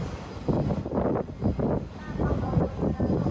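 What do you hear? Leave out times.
Steam locomotive working close by, making irregular steam exhaust and hissing as it gives off heavy smoke and steam.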